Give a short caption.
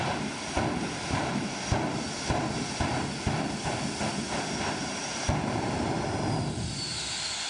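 Twin Rolls-Royce Viper turbojet engines running with a steady high whine.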